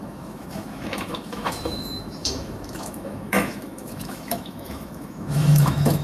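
Water being poured into a steel pan of cooked urad dal, with a few sharp clinks of the steel ladle against the pan, the loudest about three and a half seconds in. A steady low hum comes in near the end.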